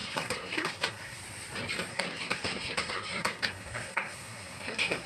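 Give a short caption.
Busy street-food market ambience: many irregular clicks and clatters over a steady hiss and a low rumble.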